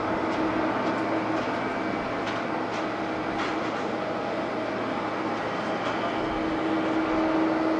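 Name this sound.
jet engine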